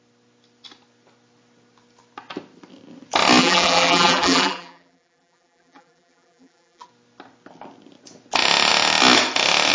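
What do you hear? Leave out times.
Riveting tool pounding the rivets that fasten a cleat to a Hus-Ski 400 snowmobile track, with a metal bar underneath.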